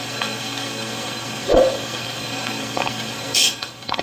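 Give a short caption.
Steel wire and pliers being worked around a steel bolt used as a spring-winding form.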